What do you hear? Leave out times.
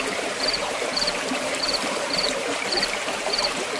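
Shallow stream running and trickling over rocks.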